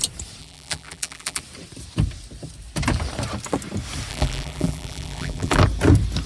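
Rustling, clicks and several heavy thumps of people moving about and handling things close to the microphone, the loudest thumps about five and a half seconds in; then a steady faint hiss with a thin high tone.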